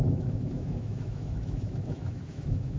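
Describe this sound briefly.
A long roll of thunder over heavy rain: the low rumble swells again several times.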